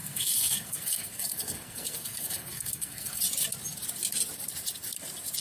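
Handling sounds of a plastic-coated electrical wire being wrapped and pulled around a small clay pot: irregular light scrapes and clicks, the loudest near the start and about half a second in.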